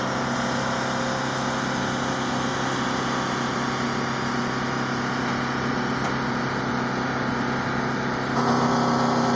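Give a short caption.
A steady machine drone with several steady tones, like an engine or generator running.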